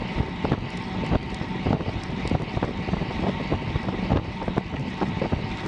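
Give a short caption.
Wind rushing over the bike-mounted camera's microphone and road tyres humming on asphalt as a road bike is ridden hard at about 45 km/h. The tyres are Continental GP 4000 S2 / GP TT 23 mm, pumped to 8–8.5 bar. Steady rushing noise with frequent small knocks from the road surface.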